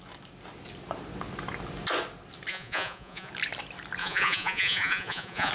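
Wet, sticky squelching and clicking of semolina fufu being squeezed and pulled apart by hand, in quick irregular bursts from about one and a half seconds in.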